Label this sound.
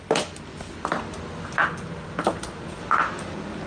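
footsteps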